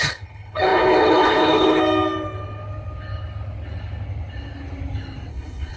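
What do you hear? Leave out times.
Nathan K5LA five-chime horn on an NJ Transit ALP-45DP locomotive sounding two blasts.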